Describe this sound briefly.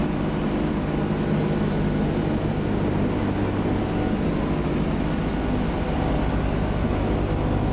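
Boeing B-17 Flying Fortress's four Wright R-1820 Cyclone radial engines and propellers running steadily in cruising flight, heard from inside the fuselage as a loud, even drone.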